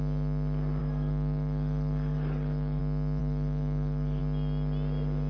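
Loud, steady electrical hum with many overtones, unchanging throughout, with a faint voice barely showing underneath.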